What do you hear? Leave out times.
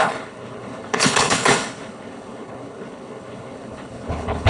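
Electric coffee grinder grinding beans for an espresso double shot.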